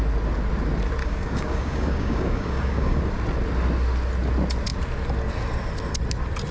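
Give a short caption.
Bicycle riding along a paved trail: a steady low rumble of wind on the microphone and tyre noise on asphalt.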